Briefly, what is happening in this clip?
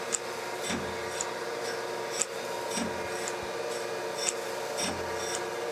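Thompson surface grinder taking a light pass on a belt-grinder platen with a freshly dressed wheel: a steady machine hum under a soft rubbing grind.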